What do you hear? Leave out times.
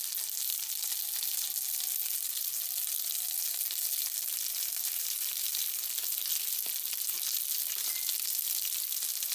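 Frozen gyoza frying in a nonstick frying pan: a steady sizzle with fine crackling. The oil and water frozen onto the dumplings are cooking off, and the starchy liquid around them is browning into a crispy lattice.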